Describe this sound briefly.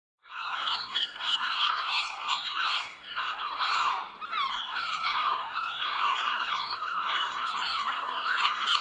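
A large flock of gulls calling all at once: a dense, unbroken chorus of overlapping squawks.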